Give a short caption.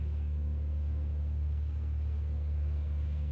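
Boat engine running with a steady low drone close to the microphone, over wind and water noise.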